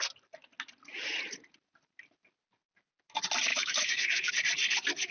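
Hands rubbing together with a few small clicks, then, about three seconds in, a sink faucet comes on and water runs and splashes over the hands as they are washed.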